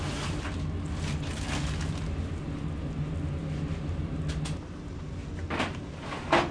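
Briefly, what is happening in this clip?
Work-space handling sounds: scattered knocks and clatters.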